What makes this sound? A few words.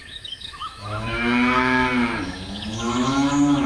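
cow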